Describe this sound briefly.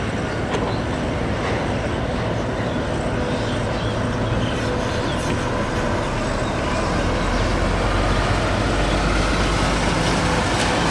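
Boeing 787 airliner's turbofan engines running as it rolls along the runway after landing.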